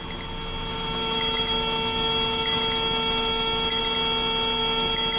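Steady electrical whine of several pure tones on the helicopter's intercom audio, growing a little louder about a second in, with faint triple blips repeating a little more than once a second.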